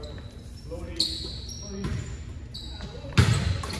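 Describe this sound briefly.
Volleyball play in a large gymnasium: scattered sharp thuds of the ball being hit and bouncing on the hardwood floor, with short high sneaker squeaks.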